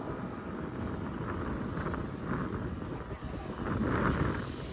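Off-road 4x4 driving over sand dunes: a rough, steady rumble of engine and ride, swelling loudest about four seconds in.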